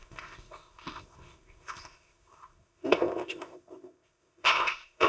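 A series of irregular scrapes and knocks, a few of them with a short creak, the loudest in two bunches in the second half.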